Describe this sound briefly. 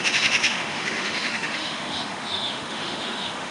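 Small birds chirping: many short, high, falling chirps in quick series through most of the stretch, over a steady background noise.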